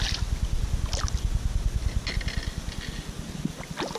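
A sharp splash on the pond surface beside the kayak, then three smaller splashes spaced about a second apart, over a steady low rumble.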